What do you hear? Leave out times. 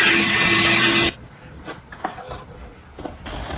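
Sandblast cabinet running: a steady hiss and hum.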